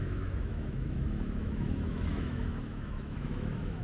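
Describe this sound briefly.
A motor vehicle's engine running close by, over general city street noise.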